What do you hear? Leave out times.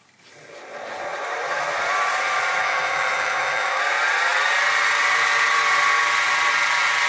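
A few clicks.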